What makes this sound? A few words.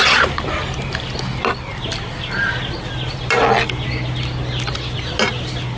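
ladle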